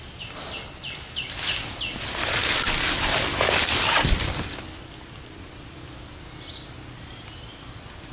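Footsteps pushing through forest undergrowth, leaves and stems rustling for about three seconds, with one sharp snap about two and a half seconds in. Just before it, a bird gives a quick run of about six short falling chirps.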